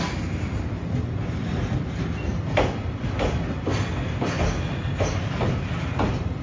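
Container wagons of a freight train rolling past at speed: a steady low rumble with repeated clacks as the wheels cross the rail joints.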